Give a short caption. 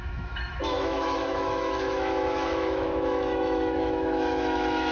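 BNSF diesel locomotive's multi-chime air horn sounding for a grade crossing.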